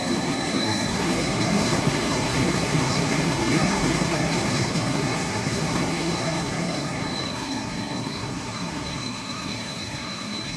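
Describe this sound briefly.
Snack food extrusion production line running: steady machinery whir and hum with a constant high-pitched whine over most of it.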